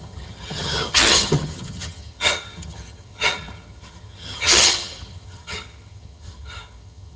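A man's sharp, forceful bursts of breath, like puffs or sneeze-like huffs. The two loudest come about three and a half seconds apart, with softer ones between them and one after.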